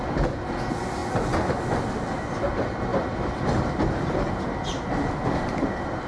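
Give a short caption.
Hiroshima Electric Railway 3700-series tram running, heard on board: a steady rumble of wheels on rail with irregular clicks and clatter, and a faint steady high tone. The resistance-controlled traction motors are barely audible.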